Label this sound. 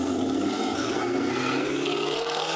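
car engine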